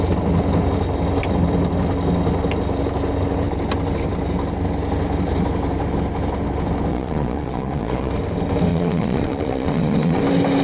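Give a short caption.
Piper PA-28-180's four-cylinder Lycoming engine running steadily at low taxi power, heard from the cockpit.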